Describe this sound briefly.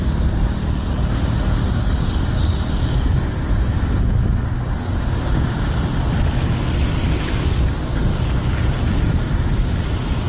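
Steady low rumble of a vehicle travelling along a road, engine and road noise mixed with wind.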